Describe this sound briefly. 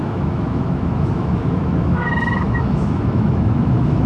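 MTR Kwun Tong Line metro train running through a tunnel, heard from inside the train.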